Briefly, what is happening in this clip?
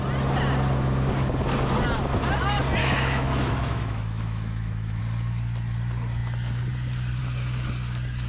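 A low, steady engine drone from a vehicle, its pitch shifting up and down a few times. Faint voices sound early on and scattered sharp clicks and knocks come later.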